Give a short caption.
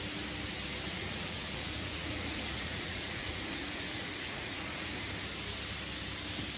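Water spraying onto a wet floor: a steady hiss, over a faint steady hum.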